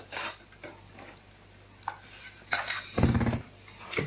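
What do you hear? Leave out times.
Scattered clicks and knocks of plastic and metal baby-stroller frame parts being handled and pushed together.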